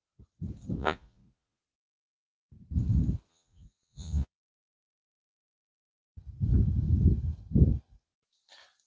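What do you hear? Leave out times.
Strong wind buffeting the microphone in irregular gusts.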